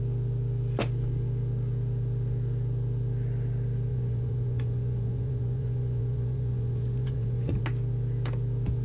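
Steady low electrical hum from the bench equipment, with one sharp click about half a second in and a few faint ticks near the end.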